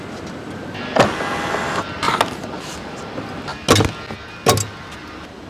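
Body hardware of a 1997 Toyota Century being worked: a door shutting with a solid clunk about a second in, a smaller knock about a second later, then two loud clunks around three and a half and four and a half seconds in from the trunk.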